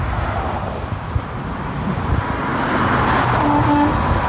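Highway traffic noise of tyres and diesel engines, building as a Freightliner Cascadia tractor approaches. Near four seconds in, its Hadley air horns give two short toots.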